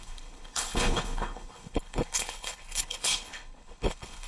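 Plastic protective wrapping crinkling and tearing as it is pulled off a leather handbag's straps, with a few sharp snaps, the loudest about three seconds in.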